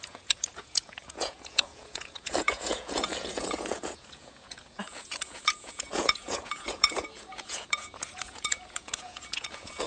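Chopsticks clicking and tapping against a ceramic bowl as food is scooped from it, with slurping and chewing sounds of eating noodles and meat.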